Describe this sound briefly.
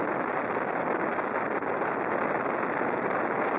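Steady noise of a car driving along, a constant mix of road and engine sound with no distinct engine note.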